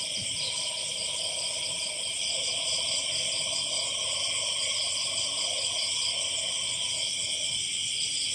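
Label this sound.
crickets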